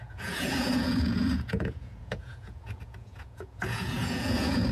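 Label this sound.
knife sharpening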